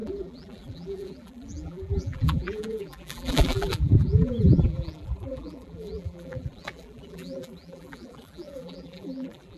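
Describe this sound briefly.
Punjabi flying pigeons cooing over and over in a flock, short arched calls following one after another.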